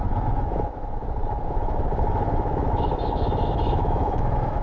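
Royal Enfield Himalayan's single-cylinder engine running at low speed, heard from the rider's seat with wind noise over the microphone. A brief high-pitched tone sounds about three seconds in.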